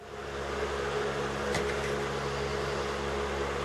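A steady rushing noise with a low hum fades in about a quarter second in and holds, with one faint click just under halfway through.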